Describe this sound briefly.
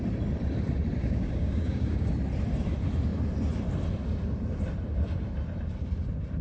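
CSX freight train of covered hopper cars passing close by: a steady rumble and clatter of wheels on rail, with brief high squeals now and then.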